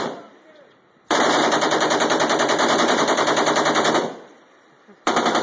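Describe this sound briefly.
Shipboard machine gun firing in short bursts of rapid shots, about a dozen in all.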